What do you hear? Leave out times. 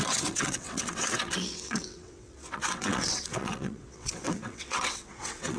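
Irregular clicks, taps and knocks of fishing gear being handled in an aluminum jon boat, as a spinning rod and reel are picked up and readied to cast.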